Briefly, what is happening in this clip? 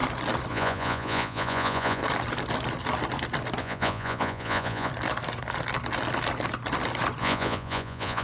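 Metallized snack bag of Takis crinkling and rustling as it is handled and shaken, with the chips pouring out onto a paper plate.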